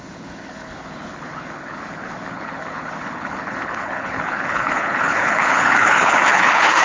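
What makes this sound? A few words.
car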